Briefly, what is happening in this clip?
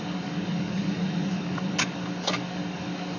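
Steady hum inside a jet's cockpit while it taxis with the engines at idle.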